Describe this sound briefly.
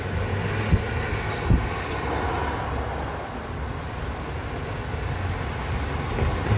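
Steady low outdoor background rumble.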